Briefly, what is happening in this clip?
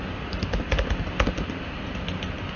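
Typing on a computer keyboard: two quick runs of key clicks.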